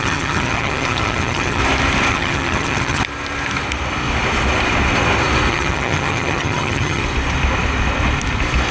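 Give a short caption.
Honda CRF four-stroke dirt bike engine under way, its pitch rising and falling repeatedly as the throttle is worked.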